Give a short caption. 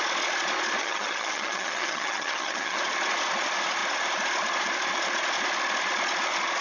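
1979 Evinrude 55 hp two-cylinder two-stroke outboard running steadily with its cowling off, warming up while its thermostat is tested.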